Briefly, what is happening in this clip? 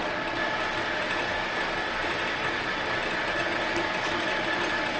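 Victor engine lathe running steadily with the spindle turning a small steel shaft in a collet chuck, a continuous machine drone and gear whine with no cutting yet.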